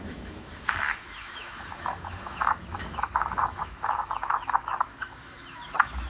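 A goat bleating in a run of short, quick, stuttering calls, played from a video through laptop speakers.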